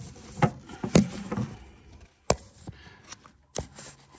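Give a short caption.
Irregular sharp clicks and knocks, about half a dozen, from a phone being handled and bumping against parts as it is worked down into a car's engine bay.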